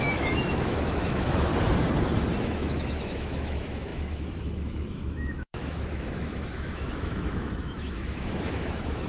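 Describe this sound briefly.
Background nature ambience.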